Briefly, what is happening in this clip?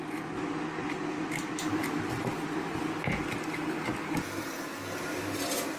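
Chef's knife chopping fresh herbs on a wooden cutting board: scattered knocks of the blade on the wood.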